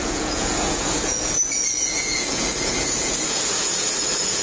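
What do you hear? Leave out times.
TEP70 diesel locomotive rolling slowly past at close range, its engine running steadily, with a high wheel squeal that comes and goes, as it draws up to couple onto the passenger cars.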